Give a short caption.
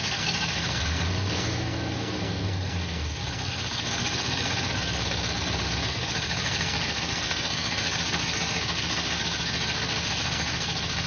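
1995 GMC Sonoma's engine running at idle on its first start after sitting.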